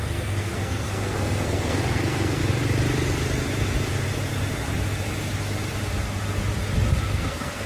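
Steady low hum of a small electric motor turning a whole-pig roasting spit through a belt and pulley wheel, with one brief knock near the end.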